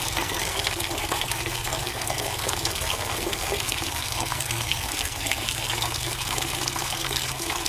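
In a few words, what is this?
trickling water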